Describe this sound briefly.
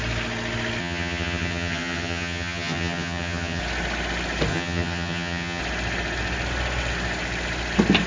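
Kubota KX101 mini excavator's diesel engine running steadily.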